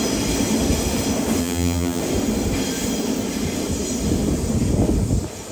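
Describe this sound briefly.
Double-deck electric suburban trains running past on the tracks below, with thin high wheel squeal over the running noise.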